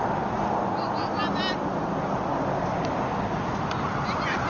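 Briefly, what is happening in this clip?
Players and spectators shouting in short calls over a steady rushing background.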